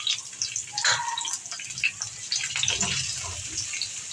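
Freshly added chopped onion and garlic sizzling in hot ghee in a non-stick frying pan, a steady crackle with scattered sharper pops, the strongest about one and two seconds in. A spatula stirs the pan near the end.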